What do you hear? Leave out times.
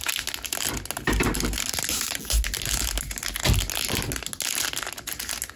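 Foil Pokémon card booster pack crinkling and being torn open by hand.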